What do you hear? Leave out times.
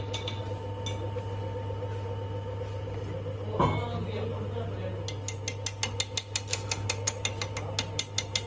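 Steady hum of a metal lathe in a workshop.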